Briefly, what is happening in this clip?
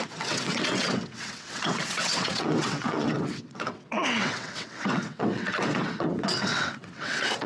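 Junk being shifted and handled while rummaging through a dumpster: repeated knocks, thuds and clatter of hard objects, with scraping and rustling in between.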